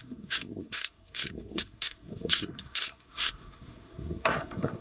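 Hand-held pepper grinder twisted over the pot: a quick run of crunching, ratcheting clicks, about three a second, that stops about three and a half seconds in.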